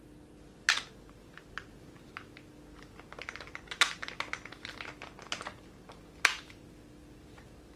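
Plastic and metal clicks from the chuck head of a Festool TI 15 impact driver being handled. There is a sharp snap about half a second in, a run of quick, irregular clicks over about three seconds as the collar is gripped and turned, and another sharp snap near the end.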